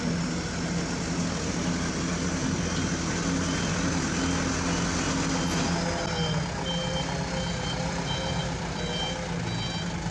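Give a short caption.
Diesel engines of a Mitsubishi light dump truck and a Komatsu PC200 excavator running at a quarry.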